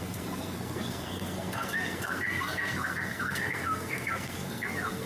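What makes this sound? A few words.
bird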